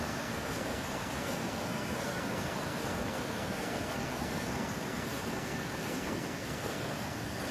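Industrial thermal laminator with a Heidelberg Speedmaster sheet feeder and flying knife cross cutter running at production speed, laminating 5 mil PET film on both sides: a loud, steady machine noise with a faint, regular tick a little more than once a second.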